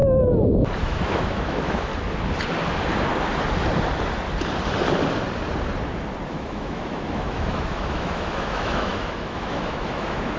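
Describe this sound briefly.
Small waves washing onto a beach, with wind buffeting the microphone: a steady rush.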